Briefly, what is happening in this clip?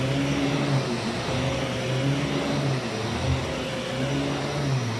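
Vax Commercial VCU-03C upright vacuum cleaner running on carpet. Its motor hum wavers in pitch in a regular rhythm as it is pushed back and forth.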